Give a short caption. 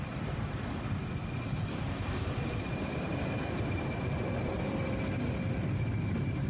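Railway wagons rolling past close by.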